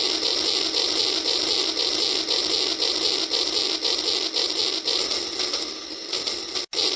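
Toy train locomotive running along its track: a rapid, even clicking rattle from its small motor and gearing, growing fainter as it moves away, with a brief break near the end.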